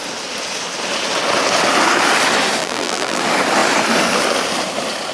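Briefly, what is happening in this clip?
Kneeling sled sliding fast over packed snow.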